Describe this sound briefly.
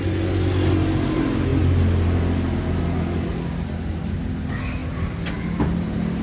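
Diesel engine of a container tractor truck idling steadily, its low hum swelling and easing a little.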